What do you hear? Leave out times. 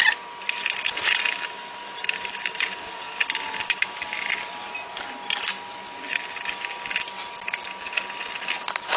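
Screwdriver turning screws into the plastic bottom cover of a turntable.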